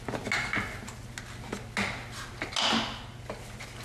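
Metal clinks and scrapes of a wrench working the 10 mm nut on a car battery's negative terminal clamp: a few sharp clicks at uneven intervals, the loudest just before three seconds in.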